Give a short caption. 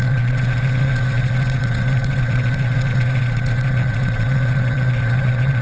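Motorcycle at a steady cruise: a constant low drone of engine and wind.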